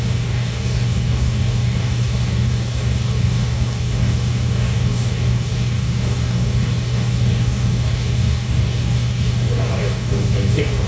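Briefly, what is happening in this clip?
A small motor running with a steady low hum.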